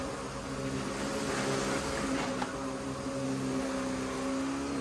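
Panasonic Icon upright vacuum cleaner running with a steady motor whine and airflow hiss as it works the carpet. About five seconds in, the motor winds down and its pitch falls.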